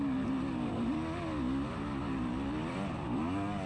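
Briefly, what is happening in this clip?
Enduro motorcycle engine revving up and down again and again, its pitch rising and falling throughout.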